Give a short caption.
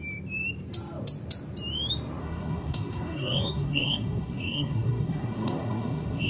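Caged brown-chested jungle flycatcher (SRDC) calling: a long run of short, rising chirps, often in quick pairs or runs, with some thin higher notes and sharp clicks among them. A steady low hum runs underneath.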